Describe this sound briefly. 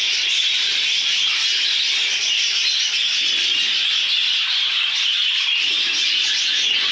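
A large flock of English budgerigars chattering all at once in a dense, steady din.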